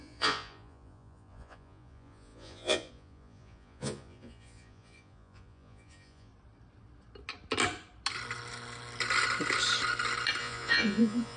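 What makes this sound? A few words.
coffee grinder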